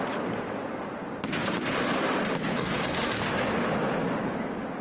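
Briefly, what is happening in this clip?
Fireworks display: a dense, continuous barrage of aerial shell bursts and crackle.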